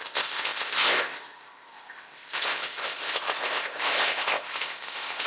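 Plastic courier mailer bag being torn open by hand: a sharp rip about half a second in, then continuous crinkling and rustling of the plastic as it is pulled apart.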